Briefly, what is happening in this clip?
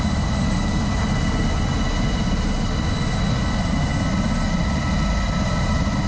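MH-60S Seahawk helicopter running, heard from inside its cabin: a steady, loud drone of turbines and rotor with a constant high-pitched whine over it.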